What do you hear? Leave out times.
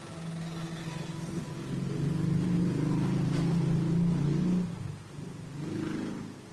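A motor engine running.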